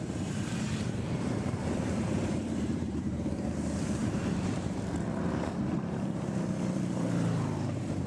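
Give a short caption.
A procession of cruiser and touring motorcycles, Harley-Davidsons among them, riding past one after another with a continuous engine rumble.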